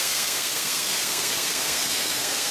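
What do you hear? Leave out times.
Heavy wind-driven rain pouring down in a storm: a loud, steady, dense hiss.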